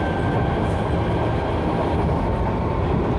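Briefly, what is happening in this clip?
Inside a Kawasaki C151 MRT train accelerating, its traction motors whining strongly.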